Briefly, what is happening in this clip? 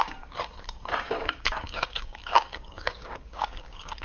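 Close-miked chewing with many wet mouth clicks and crunches as a person eats chewy chicken gizzards stir-fried with lemongrass and chili, along with rice.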